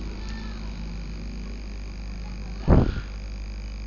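Steady electrical hum and hiss from a desktop microphone, with one short, loud sound about three seconds in.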